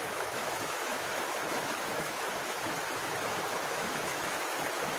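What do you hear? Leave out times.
Shallow stream flowing over rocks in a riffle, a steady rushing burble of water.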